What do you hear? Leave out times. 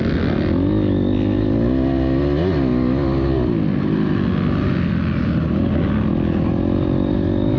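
Honda CRF250R motocross bike's four-stroke single-cylinder engine being ridden hard, the revs climbing and dropping off again and again as the throttle is opened and shut.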